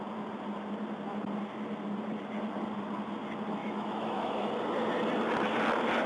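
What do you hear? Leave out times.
Indistinct talk over a steady low hum and road traffic noise.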